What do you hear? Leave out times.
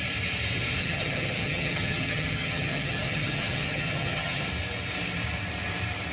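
O gauge model train running on the track: a steady low rumble of wheels and motor.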